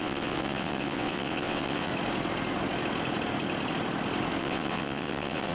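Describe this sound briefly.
Engine of a truck-mounted knuckle-boom log loader running steadily, driving the hydraulic boom as it grabs and lifts heavy log sections onto the truck.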